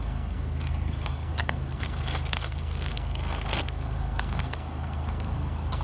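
Plastic snack-cake wrappers crinkling and crackling in irregular short bursts as macaques grab and handle the packets, over a low steady hum.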